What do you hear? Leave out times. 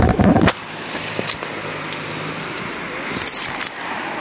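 Handling noise from fingers rubbing and knocking on the phone's microphone.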